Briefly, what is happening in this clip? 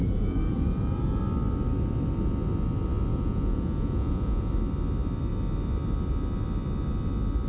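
Airbus A320 cabin noise on the ground: a steady rumble of the twin jet engines and the airframe.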